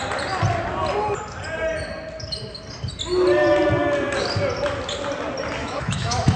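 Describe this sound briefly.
Indoor basketball game in a large sports hall: players calling out to each other on court, with a basketball being dribbled on the hardwood floor.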